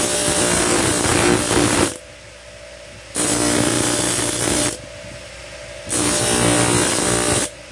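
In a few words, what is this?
grinding wheel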